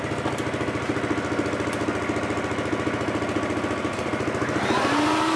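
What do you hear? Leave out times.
Gas-engine-driven Craftsman air compressor running steadily with an even pulsing beat.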